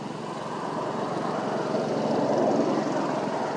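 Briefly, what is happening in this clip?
A passing engine.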